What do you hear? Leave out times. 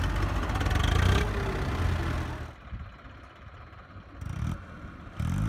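Diesel farm tractor engines of a Mahindra Arjun 555 and a Swaraj 744 FE running and revving under load as they drive through a muddy field, the engine pitch rising and falling. The sound changes abruptly several times.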